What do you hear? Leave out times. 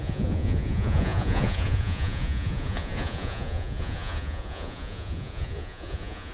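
Wind buffeting the microphone of a first-person camera on a skier going downhill, with the hiss and scrape of skis on snow.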